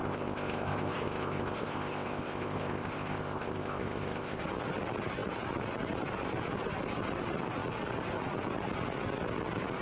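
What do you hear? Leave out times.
Heavy rain falling steadily on forest leaves, an even, unbroken hiss.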